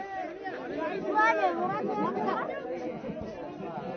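Several people talking at once close by: a babble of overlapping voices with no clear words.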